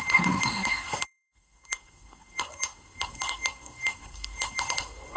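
Camera shutter clicks in quick, irregular runs, with a short pause between runs. Near the end comes a loud, steady, high beep lasting under a second.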